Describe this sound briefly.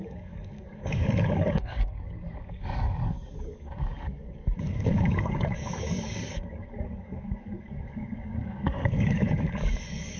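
Underwater sound of a scuba diver breathing through a regulator.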